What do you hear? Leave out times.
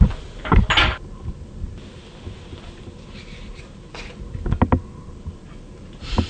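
Scattered knocks and clicks of small objects handled on a glass tabletop: a small jar, a cup and drinking glasses.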